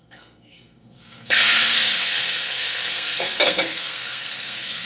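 Raw chicken pieces going into hot cooking oil in a metal pan: a loud sizzle starts suddenly about one and a half seconds in and keeps going, easing slightly, with a brief knock about two seconds after it starts.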